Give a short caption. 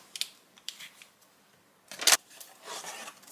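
Paper food wrapping crinkling and rustling in irregular bursts as it is handled and opened, with a few sharp clicks among them. A low rumble comes just before the crinkling starts.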